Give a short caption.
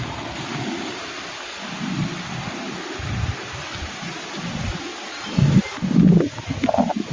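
Wind buffeting on the microphone, an uneven low rumble that swells and fades.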